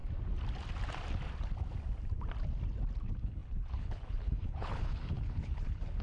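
Wind buffeting the microphone with a heavy low rumble, while small waves slap and splash against the side of a boat in short bursts every second or two.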